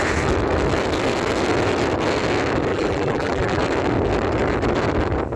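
Storm-force wind buffeting the microphone in a loud, continuous rumble, over a rough sea with waves breaking on the shore rocks.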